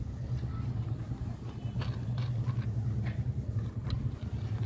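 A steady, low motor-like hum that pulses slightly, with scattered light taps and scratches as the cat claws and bites at a leather bag strap.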